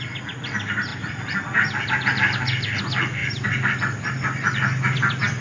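Bar-winged prinia (ciblek batik) singing: a long run of quick, sharp down-slurred notes, about four a second.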